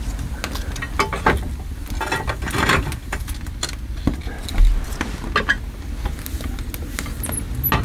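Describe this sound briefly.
Wood fire crackling in a plastered masonry stove, with sharp, irregular snaps throughout, and metal clinks as the small cast-iron firebox door is handled.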